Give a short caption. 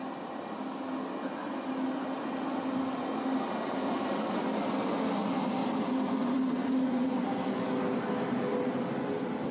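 An RFI ETR 500 high-speed diagnostic test train passing through a station.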